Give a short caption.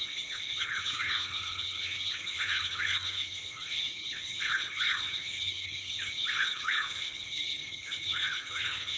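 Dusk chorus of frogs and insects keeping up a steady high drone, while a whip-poor-will repeats its short call over and over.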